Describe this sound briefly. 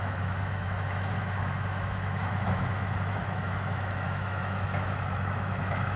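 John Deere tractor engine running steadily at a constant speed while driving a rotary cutter (bush hog) mowing brush.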